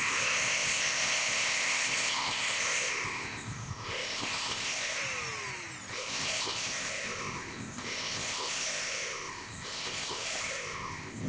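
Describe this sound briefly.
Black & Decker corded electric drill run in short trigger bursts, boring into blue plastic pipe.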